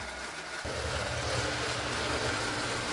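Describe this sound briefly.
Pre-war Lionel No. 156 tinplate O gauge electric locomotive running on three-rail track with its passenger cars: a steady motor hum and wheel rumble with a few sharp clicks.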